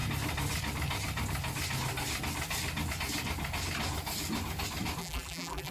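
Green & Son 'Economiser' portable steam engine running steadily and driving a flat belt: a low hum under a fast, even clatter of the working parts.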